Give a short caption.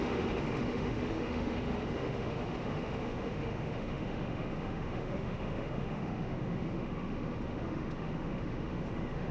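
Scania R 480 truck's diesel engine idling steadily.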